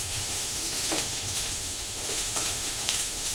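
Julienned carrots, capsicum and green chilies sizzling in hot oil in a stainless steel wok, with a steady hiss, while a wooden spatula stirs them and scrapes across the pan a few times.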